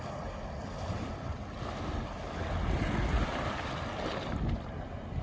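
Wind buffeting the microphone, over the wash of sea waves against the breakwater, in uneven swells.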